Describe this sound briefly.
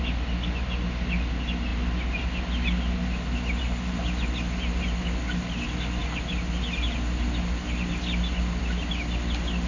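A flock of young chickens peeping and cheeping in many short, high calls, over a steady low hum.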